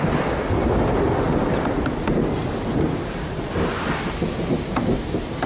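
Loud, steady rushing noise with a deep rumble underneath and a few sharp ticks scattered through it. It sounds like heavy rain and thunder.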